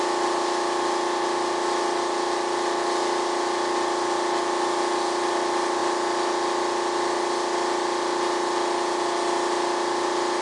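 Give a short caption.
Paint spray gun hissing steadily, over a steady machine hum made of several fixed tones, with no breaks.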